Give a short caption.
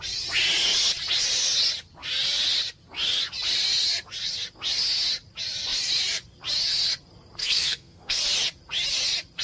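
Mongoose calls.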